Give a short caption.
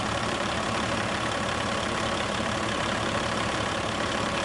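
Caterpillar six-cylinder turbo diesel in a Peterbilt 379 semi truck idling.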